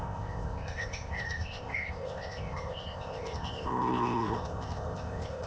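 Farmyard ambience: small birds chirping throughout, and a cow mooing once, briefly, about four seconds in.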